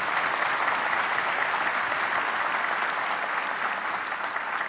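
Large audience applauding with steady, dense clapping.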